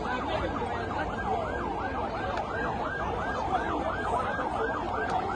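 Emergency-vehicle sirens wailing, several fast rising-and-falling yelps overlapping one another without a break.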